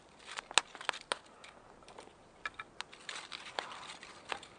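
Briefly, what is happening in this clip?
Split wooden kindling sticks knocking and clicking against one another as they are laid by hand over a pile of wood shavings, with rustling between the sharp knocks.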